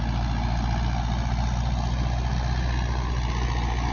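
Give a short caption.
Solis 5724 tractor's diesel engine running steadily while it pulls an 18-disc harrow through the field.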